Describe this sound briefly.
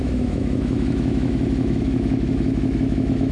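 Suzuki SV650 race bike's 645 cc V-twin engine idling steadily after being reassembled.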